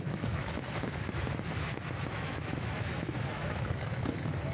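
Fireworks display: a continuous low rumble of many shells bursting together, with sharp cracks and pops scattered through it.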